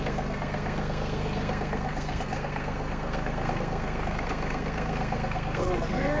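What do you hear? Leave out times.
Kioti CK2610 compact tractor's three-cylinder diesel engine idling steadily.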